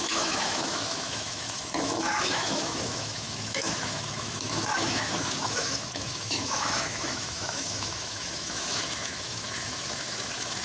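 Chicken curry sizzling in a metal pot while a slotted metal spatula stirs it, scraping against the pot in irregular strokes every second or two over a steady frying hiss.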